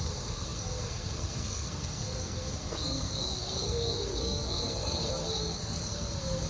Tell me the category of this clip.
Soundscapes > Nature